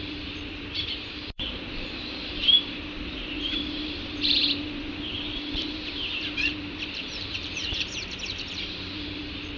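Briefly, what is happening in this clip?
Small songbirds chirping and twittering in short, high calls and quick trills over a steady low hum.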